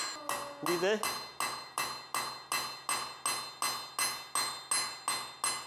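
Hand hammer striking a red-hot iron rod on a steel anvil in a steady rhythm of nearly three blows a second, each blow followed by a short metallic ring from the anvil. This is a nail being forged, its point drawn out under the hammer.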